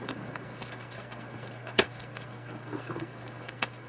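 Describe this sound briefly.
African pygmy hedgehog's claws scrabbling and tapping on plastic game cases as it climbs: an irregular scatter of sharp clicks and scratchy rustles over a steady low hum.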